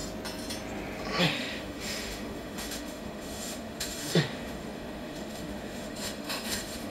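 Light metallic clinks of small steel pieces being handled against a forged steel log basket on a concrete floor, with two short louder clinks about a second and a half and four and a half seconds in, over a faint steady hum.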